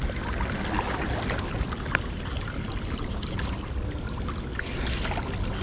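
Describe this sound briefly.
Sea water lapping and sloshing among the breakwater rocks, with wind rumbling on the microphone and a few light clicks.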